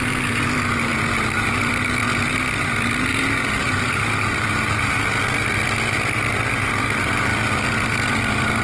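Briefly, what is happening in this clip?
ATV engine running under throttle as the quad ploughs through shallow floodwater and mud, with water splashing around the wheels.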